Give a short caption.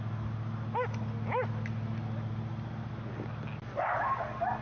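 Scottish terriers barking in play.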